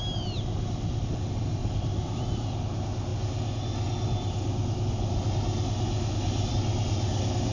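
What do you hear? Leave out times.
Diesel freight locomotives working hard up a grade, their engine drone growing louder as the train approaches.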